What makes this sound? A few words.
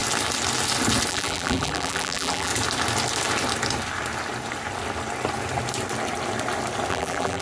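frying food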